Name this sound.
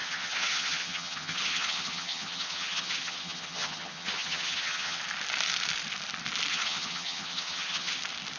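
frying food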